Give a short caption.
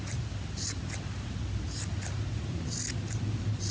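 Scissors snipping through the yarn of a pom-pom as it is trimmed, an irregular run of about a dozen short, crisp snips, often coming in pairs.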